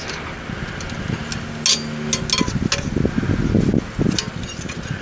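Small metallic clicks and clinks from a hand tool working on the exposed drum-brake shoes and spring hardware, clustered about two to three seconds in, with a louder dull knock near four seconds.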